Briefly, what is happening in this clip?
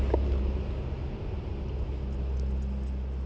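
Steady low rumble with a faint hum, and light scattered ticking as a spinning reel is cranked to bring in a hooked fish.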